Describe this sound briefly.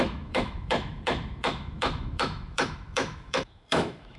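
Claw hammer driving nails into wooden roof joists.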